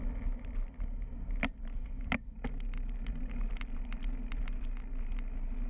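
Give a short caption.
Steady rumble of wind and road vibration picked up by a handlebar-mounted camera on a moving bicycle, with scattered sharp knocks and rattles.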